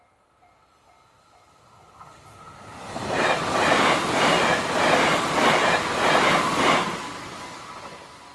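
A JR 383 series electric limited express train passes through a level crossing, swelling in from about two seconds in. Its wheels beat out a rapid, regular clatter over the rail joints for about four seconds, then the sound fades. Before it arrives, the crossing's warning bell rings faintly at about two strokes a second.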